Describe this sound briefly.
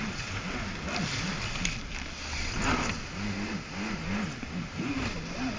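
Jet ski engine running, its pitch rising and falling again and again as the craft rides over rough water, mixed with the rush and splash of whitewater and spray.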